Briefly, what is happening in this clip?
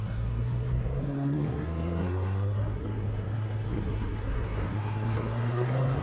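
Motorcycle engine under way, its revs climbing and dropping back several times as it accelerates, shifts and slows, over a steady rush of wind noise.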